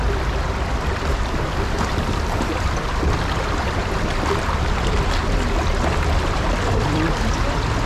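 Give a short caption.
Steady outdoor rumble and hiss, heaviest in the low end, with faint voices of people in the distance.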